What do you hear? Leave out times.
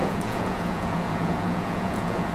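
Running noise inside a JR West 221 series electric train's motor car, with the MT64 traction motors humming (growling) steadily over wheel and rail noise.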